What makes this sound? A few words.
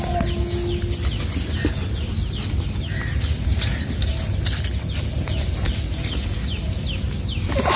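animal calls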